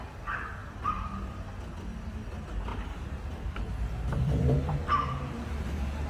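City street traffic: a steady low rumble of car engines, swelling as a car accelerates past a little after the middle. A dog gives a short yelp about half a second in and again near the end.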